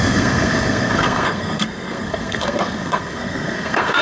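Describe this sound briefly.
Canister gas stove burning under a metal kettle as the water heats.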